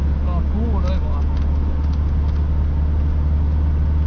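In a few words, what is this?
car interior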